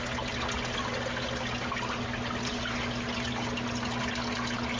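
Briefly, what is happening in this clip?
Reef aquarium sump running just after start-up: water splashing and fizzing with micro-bubbles over a steady low hum from the return pump and the NYOS Quantum 160 protein skimmer.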